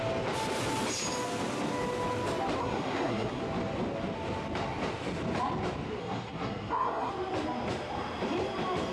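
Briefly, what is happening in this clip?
JR West Special Rapid Service electric multiple-unit train pulling into the platform and slowing: a steady rumble and clatter of wheels over the rails.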